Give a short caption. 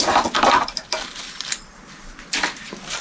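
Pliers gripping and pulling copper windings out of a steel electric motor stator clamped in a vise: irregular metal clinks and knocks, with a few longer scraping pulls.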